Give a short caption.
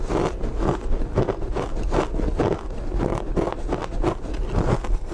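Chewing mouthfuls of shaved ice dusted with matcha powder.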